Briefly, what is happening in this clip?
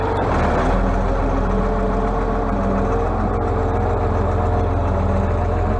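Atlas 1602 wheeled excavator's diesel engine running steadily and loudly while the machine moves.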